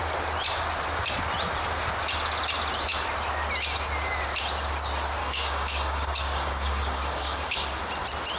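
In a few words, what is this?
woodpecker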